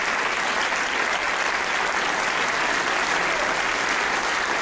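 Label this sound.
audience applause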